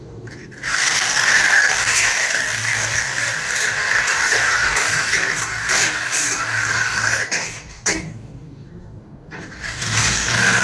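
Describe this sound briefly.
Steel trowel scraping across a freshly applied granilite stone-chip wall coating as it is pressed and smoothed. The scraping comes in several long passes with short breaks between.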